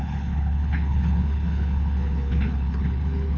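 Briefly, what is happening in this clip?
Hitachi EX120 hydraulic excavator working, its diesel engine running steadily under load with a wavering whine over it. Occasional sharp knocks cut through.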